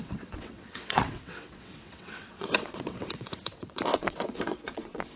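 Scattered rustling, clicks and a few light knocks of a person moving about and handling things close to the microphone, busiest in the second half.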